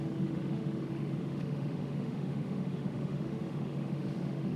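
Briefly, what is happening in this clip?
Airbus A319-114's engines idling as the jet taxis, heard inside the passenger cabin as a steady drone with a low hum.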